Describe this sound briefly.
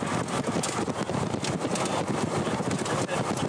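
Steady rushing, rumbling noise of a running vehicle mixed with wind.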